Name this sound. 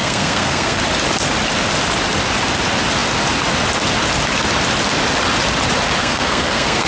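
rain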